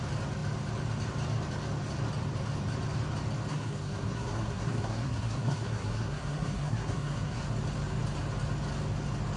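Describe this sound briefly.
Engine idling with a steady, deep hum that does not change.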